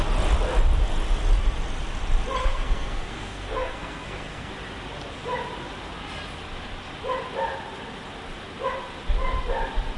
normal life frontier (A.Mainenti)